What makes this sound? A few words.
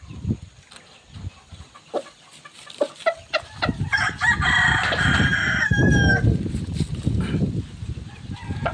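rooster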